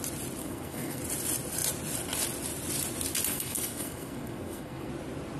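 Thin plastic produce bag crinkling and rustling as it is pulled off a head of cauliflower, with a cluster of sharper crackles about three and a half seconds in, over a steady low background hum.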